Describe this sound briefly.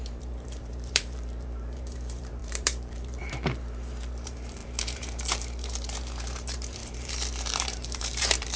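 Foil booster-pack wrapper of Yu-Gi-Oh cards crinkling and tearing as it is handled and opened, over a steady low hum. A few sharp clicks come first.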